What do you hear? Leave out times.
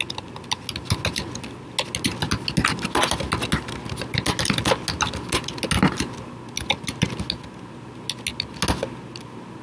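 Typing on a computer keyboard.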